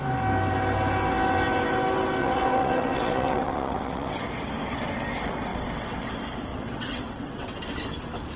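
Nathan K5HL five-chime horn on a CSX ES44AH freight locomotive holding a long blast for a crossing, ending about three and a half seconds in. After it, the approaching train's rumble with scattered clicks.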